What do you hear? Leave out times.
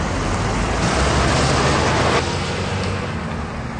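Street noise with a car running.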